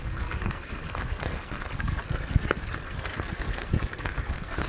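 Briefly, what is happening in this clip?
Bicycle rolling along a gravel road, its tyres crunching and crackling over loose stones, with wind rumbling unevenly on the microphone.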